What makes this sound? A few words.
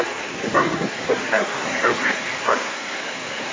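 dog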